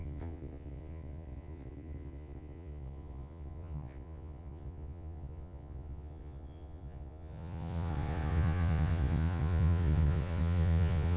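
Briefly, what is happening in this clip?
Train running on the rails.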